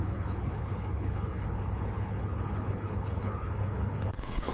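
Steady low outdoor city rumble, mostly deep noise with no distinct events, then a sudden louder burst of noise near the end.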